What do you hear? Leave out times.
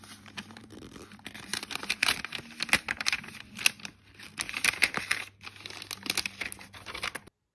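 Paper and cardboard being handled and torn open.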